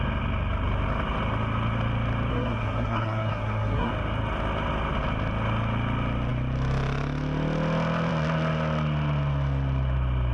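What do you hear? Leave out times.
Motorcycle engine heard from onboard while riding a track, the revs rising and falling through the gears.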